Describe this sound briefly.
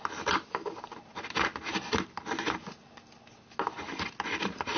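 Knife carving a wooden spoon blank by hand: quick, irregular runs of short scraping cuts as thin shavings come off the wood, broken by a few brief pauses.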